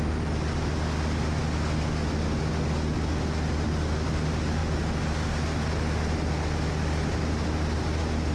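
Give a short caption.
Single-engine light aircraft in flight: the piston engine and propeller drone steadily at a constant pitch, with a rushing airstream over the under-wing microphone.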